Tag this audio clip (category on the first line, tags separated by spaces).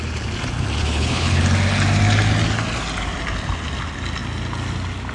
Sound effects > Vehicles
outside vehicle car